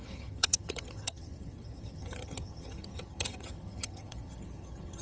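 Sharp, irregular clicks and crackles of a thin plastic soda bottle being squeezed in the hand and its screw cap twisted.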